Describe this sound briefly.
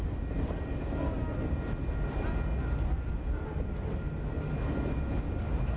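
Freight train of autorack cars rolling past at close range: a steady heavy rumble of steel wheels on the rails, with a faint steady high-pitched whine over it.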